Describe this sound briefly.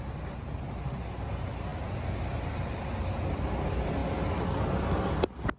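Steady low rumbling noise that grows slowly louder.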